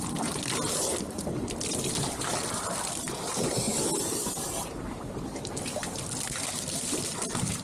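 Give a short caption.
Water trickling and gushing around hoses at a portable water pump, with a few knocks from the gear being handled. The water is being run through the discharge pipe to prime the pump.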